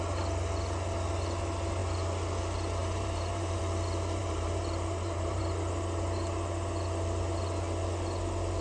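Insects, likely crickets, chirping in a regular high rhythm over a loud, steady low rumble with a faint steady hum.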